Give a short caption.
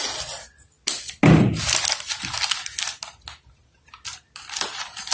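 Green masking tape being pulled off the roll and torn into strips, with newspaper crinkling as it is crumpled and taped around a plastic bottle. The crackling comes in irregular bursts with short pauses between.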